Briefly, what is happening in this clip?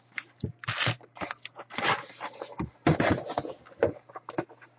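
Hands handling trading-card packaging.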